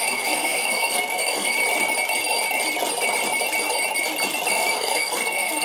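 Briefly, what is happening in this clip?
A dense, unbroken mass of tiny clinks and tinkles from a great many glass drinking-bird (dipping-bird) toys bobbing at once, with a few steady high ringing pitches running through it.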